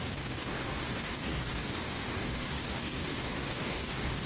Soundscapes > Nature
STORM-Samsung Galaxy Smartphone, CU Medium Distant Rainshower, Thunder Booms, Rumbles Nicholas Judy TDC
A medium distant rainshower overlaying thunder rumbles and booms.
boom, medium-distant, overlay, Phone-recording, rainshower, rumble, thunder